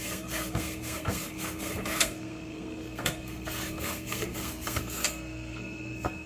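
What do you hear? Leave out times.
A toothbrush scrubbing and scraping along refrigerator condenser coils, with frequent small clicks and taps as the brush and a thin tool knock against the metal tubes and wires, over a steady hum.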